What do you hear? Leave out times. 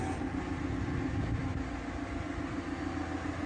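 Liebherr LH24 material handler's diesel engine running steadily at idle. Its note shifts a few times as the hydraulic entry lift is worked.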